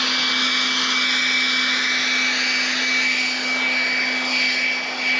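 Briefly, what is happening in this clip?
Handheld leaf blower running steadily, blowing sand and debris out of a crack in asphalt, with a rush of air, a steady high whine and a low hum.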